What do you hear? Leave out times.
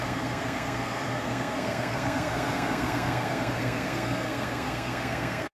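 A saucepan of sauce bubbling hard on an electric hob, under a steady whirring hum like a kitchen extractor fan.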